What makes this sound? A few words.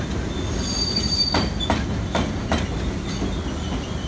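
subway train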